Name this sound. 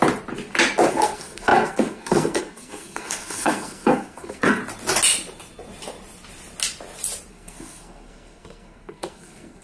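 cordless drill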